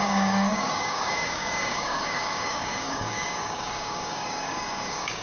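Heat gun blowing hot air with a steady whirr, switched off with a click about four and a half seconds in, its fan winding down with a falling whine.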